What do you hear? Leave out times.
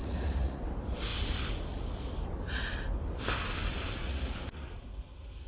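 Crickets chirping steadily, a continuous pulsing trill.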